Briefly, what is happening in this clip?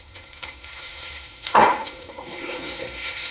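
Crinkly plastic wrap rustling as it is handled around a bottle.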